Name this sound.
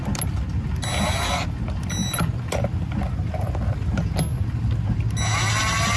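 impact wrench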